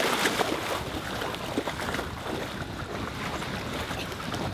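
Lake water splashing and lapping as a swimmer kicks along in an inner tube, with wind buffeting the microphone.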